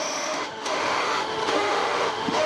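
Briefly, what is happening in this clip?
Drill press running an adjustable circle cutter through a wooden board: a steady motor sound with the cutter grinding in the wood.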